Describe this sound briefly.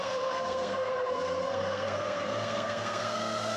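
Racing truck drifting with its rear tyres squealing continuously in a wavering tone, the engine running underneath.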